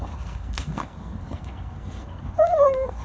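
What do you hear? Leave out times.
Pocket American Bully dog giving a short falling whine.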